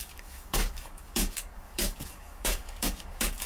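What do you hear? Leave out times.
A smashed Android tablet screen crunching under a shoe.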